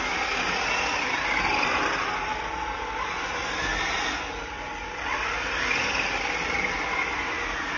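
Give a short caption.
Remote-control drift cars sliding around on polished concrete, a high whine rising and falling in pitch again and again as they speed up, slow and slide.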